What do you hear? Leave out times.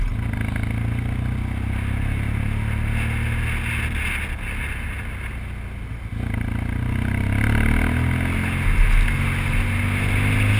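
BMW R1200GS boxer-twin engine running under way, with wind rushing over the microphone.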